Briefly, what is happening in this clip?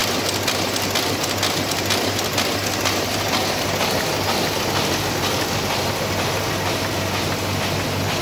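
Smithe Machine Co. envelope machine running at production speed: a steady, dense mechanical clatter of rapid clicks over a constant low hum.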